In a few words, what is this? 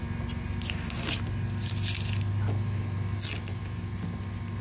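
masking tape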